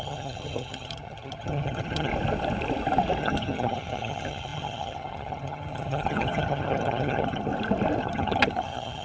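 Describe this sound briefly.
Scuba diver breathing through a regulator underwater. Each breath is a short hiss on the inhale.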